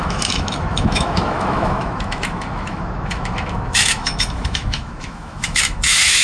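A steel bicycle roller chain being handled and fed onto a BMX bike's rear sprocket: the links click and rattle, followed by several short scraping rustles in the second half.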